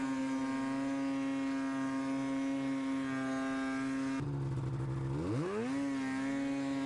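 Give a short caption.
Polaris Pro RMK 800 snowmobile's modified two-stroke engine with an SLP exhaust can, revving under throttle.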